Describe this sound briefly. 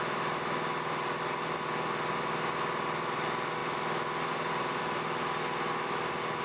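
Diesel engine of a road-rail excavator running steadily, with a constant whine held over it.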